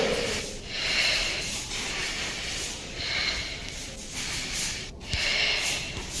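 A person breathing, soft hissing breaths at about one every two seconds.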